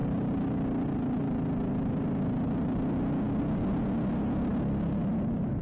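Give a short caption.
Briggs & Stratton LO206 four-stroke single-cylinder kart engine running at part throttle on the formation lap; its pitch holds steady.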